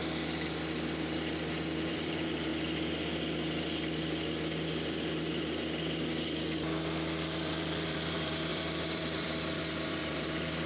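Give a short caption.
John Deere 1025R compact tractor's three-cylinder diesel running steadily under load as it drives across the lawn with a three-point spreader mounted.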